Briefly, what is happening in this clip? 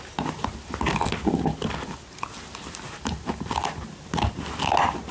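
Husky puppy gnawing on a hollow bone, its teeth scraping and clicking against it in irregular bites.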